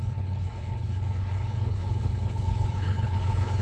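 Diesel-electric freight locomotives approaching and passing close by, their engines running with a deep, steady rumble that grows louder near the end, over a faint steady high whine.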